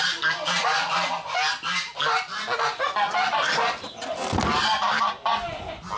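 A flock of domestic geese honking loudly, many short calls overlapping one after another. There is a single thump a little past halfway.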